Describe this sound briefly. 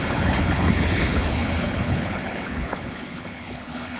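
Road traffic: cars passing one after another along a town street, each rising and fading away, over steady outdoor background noise.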